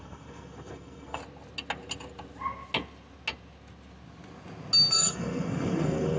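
A few light clicks and taps, then a short loud whine as the 2011 Chevrolet Impala's engine is cranked. The engine catches about five seconds in and settles into a steady idle.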